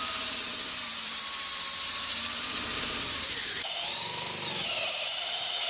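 Makita cordless drill spinning a tapered wooden furniture leg while 120-grit sandpaper is pressed against it, a steady loud sanding hiss over the drill motor's whine, as the old finish is sanded off. The motor's pitch drops and wavers from about three and a half seconds in.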